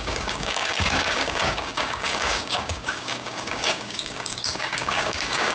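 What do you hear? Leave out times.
Wrapping paper crinkling and tearing as a Siberian husky rips open a wrapped Christmas gift with its mouth, in irregular rustles and rips.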